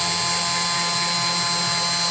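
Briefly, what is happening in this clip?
Genmitsu 3020 Pro Max V1 desktop CNC router's spindle with a 1/4-inch two-flute end mill milling aluminium at 700 mm/min with a 0.5 mm step-down.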